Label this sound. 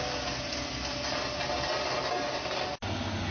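truck engine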